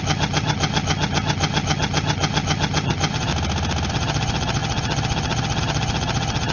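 Engine idling with a rapid, even pulse. About three seconds in, the pulse quickens and smooths out.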